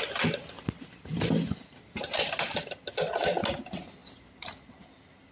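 Plastic toy cash register being worked: a run of plastic clicks and taps as keys are pressed and the card payment is put through, then a few short high beeps near the end.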